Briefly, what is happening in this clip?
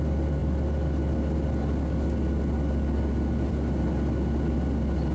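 Cabin noise of a Boeing 737-700 climbing out, heard from a window seat over the wing: the steady drone of its CFM56-7B turbofans and rushing air, with a few steady tones.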